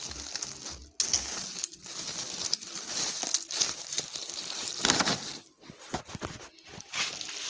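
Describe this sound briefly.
Dry bean pods and husks rustling and crackling in a woven basket as they are stirred and picked through by hand, in uneven bursts.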